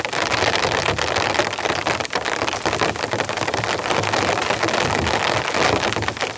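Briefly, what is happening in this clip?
Heavy rain falling steadily: a dense, even hiss of countless drops striking the ground and foliage.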